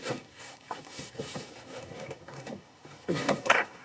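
Perforated back panel of a Cossor 524 valve radio being worked free and lifted off the cabinet: a run of light scrapes and small knocks, with two louder scuffs a little after three seconds.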